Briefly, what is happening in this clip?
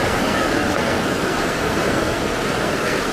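Whitewater river rapids rushing, a steady, even noise with no breaks.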